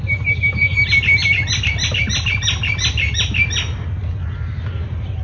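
A bird calls: one held high whistle, then a quick run of about a dozen repeated chirps that stops about three and a half seconds in, over a steady low rumble.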